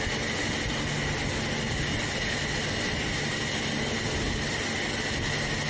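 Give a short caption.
Steady drone of workshop machinery running.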